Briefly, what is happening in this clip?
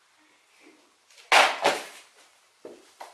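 Short bursts of rustling and knocking from things being handled close to the microphone.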